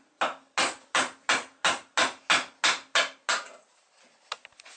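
Round wooden mallet striking the handle of a gouge, about three even blows a second, eleven in all, as the gouge cuts away red fir; a few lighter taps and clicks follow near the end.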